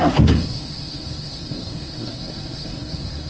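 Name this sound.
car door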